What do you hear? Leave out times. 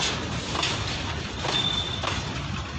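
Freight train of covered goods wagons rolling past close by: a steady low rumble, with wheels clicking over rail joints again and again and a few brief high squeaks from the wheels.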